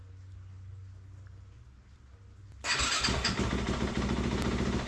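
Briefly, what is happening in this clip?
2020 Yamaha YZ250F's single-cylinder four-stroke engine being electric-started on its stock battery.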